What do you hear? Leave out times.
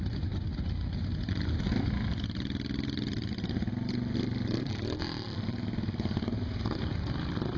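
Several cruiser motorcycles' engines running in a low, steady rumble as they ride slowly past.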